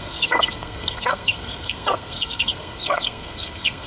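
Deutsches Buschhuhn (German bush chicken) chicks peeping over and over in short, high, falling notes, several a second, while the hen gives a few short, lower clucks about a second apart.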